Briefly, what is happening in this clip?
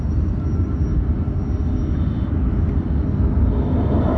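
Freight train passing: a steady low rumble from the wheels and cars on the rail.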